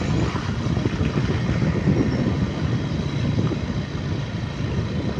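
Motorcycle riding along at a steady pace: wind buffeting the microphone, a dense low rumble that flickers constantly, with the bike running underneath it.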